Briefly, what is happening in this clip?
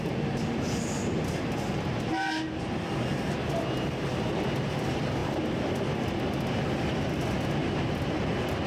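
JR Central 313 series electric train running at speed, heard from behind the driver's cab: steady rolling and motor noise on the rails.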